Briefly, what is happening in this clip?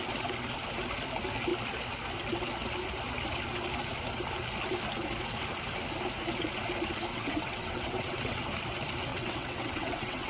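Koi pond water trickling and splashing steadily.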